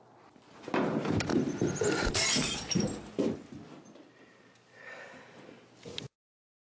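Glass breaking: a sudden crash about half a second in, then shattering and clattering pieces for about two seconds before dying away. The sound cuts out to dead silence near the end.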